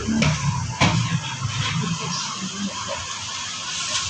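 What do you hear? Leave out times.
Sliced onions and garlic-ginger paste sizzling in hot oil in a metal karahi, stirred with a wooden spatula that scrapes and knocks against the pan in short clicks.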